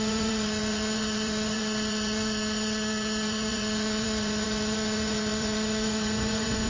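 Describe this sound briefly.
Electric motor spinning an APC 6x4E propeller on an RC FPV glider, heard from the onboard camera: a loud, steady drone whose pitch steps slightly lower a few times as the motor speed eases, with rushing air noise underneath.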